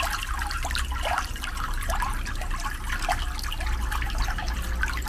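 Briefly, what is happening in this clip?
Water streaming into a small garden pool, splashing and gurgling with many quick bubbly plops.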